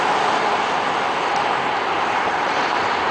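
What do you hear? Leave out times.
The massed sound of a huge flock of birds wheeling overhead, a dense rushing wash of countless calls and wingbeats.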